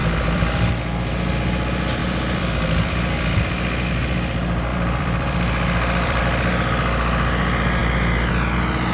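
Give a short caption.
Fiat 766 tractor's diesel engine running steadily, driving a 2-metre Agram rotary mower that is cutting grass.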